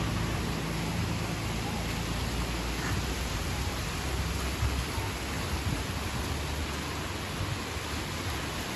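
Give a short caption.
Heavy rain pouring onto a flooded street, a steady hiss.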